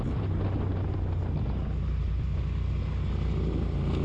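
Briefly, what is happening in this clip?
Motorcycle engine running under way.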